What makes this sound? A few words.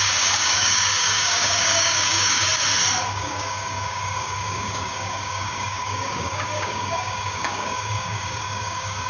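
air hose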